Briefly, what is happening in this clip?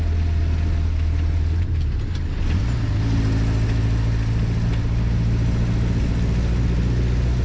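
Off-road 4x4's engine running as it drives on a dirt road, heard from inside the cabin with tyre and road noise.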